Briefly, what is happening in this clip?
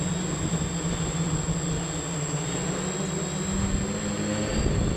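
Octocopter's electric motors and propellers whirring steadily, heard from the camera mounted on its frame.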